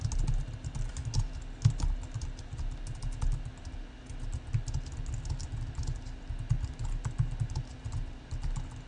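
Typing on a computer keyboard: a fast, uneven run of key clicks.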